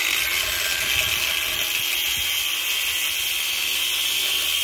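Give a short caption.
Angle grinder with a cutting disc cutting through a metal support leg under a boat trailer: a loud, steady grinding screech.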